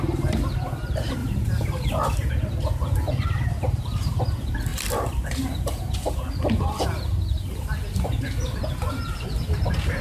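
Chickens clucking now and then, with a few sharp clicks over a steady low rumble.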